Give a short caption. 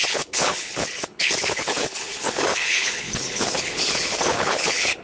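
Compressed air from an air-gun nozzle blown through the body of a Suzuki Satria F vacuum carburetor to dry its passages after carb cleaner. A low hum and a softer hiss come first.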